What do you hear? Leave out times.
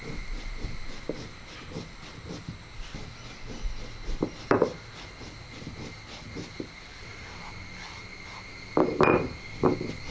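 Stone roller knocking and grinding on a flat grinding stone as cumin seeds and cardamom pods are crushed.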